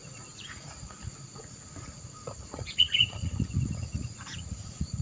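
Steady high-pitched drone of insects, with a bird chirping now and then, most clearly about two and a half seconds in, and some low rustling and knocks in the second half.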